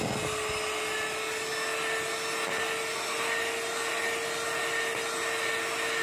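Electric hand mixer running steadily, its beaters whipping boiled icing in a stainless steel bowl: a steady motor whine with a few light knocks.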